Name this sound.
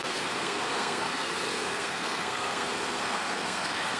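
outdoor ambience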